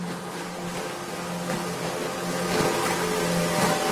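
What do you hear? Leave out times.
Speedboat passing close at speed: a steady motor drone.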